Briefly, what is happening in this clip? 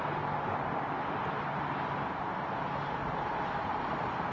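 Steady roar of highway traffic: tyres and engines of cars and tractor-trailers passing on the road.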